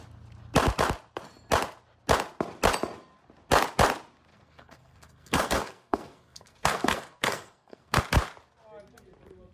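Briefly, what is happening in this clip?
A CZ semi-automatic pistol fired in fast strings on an IPSC competition stage: sharp shots in quick pairs and clusters of two to five, with short breaks between the strings.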